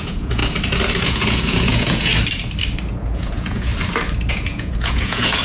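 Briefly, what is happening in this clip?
Utility knife cutting through clear plastic wrap on a large cardboard box, the wrap crinkling and the cardboard scraping and shifting as the box is turned on a wooden workbench.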